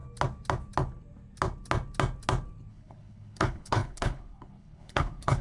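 Hammer blows on a wooden block, driving a new grease seal into the hub of a brake rotor. About fourteen sharp strikes come in quick groups of three or four, with short pauses between the groups.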